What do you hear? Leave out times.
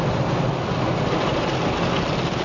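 Automatic car wash heard from inside the car's cabin: water and foam spraying steadily onto the windshield and body in a rain-like hiss.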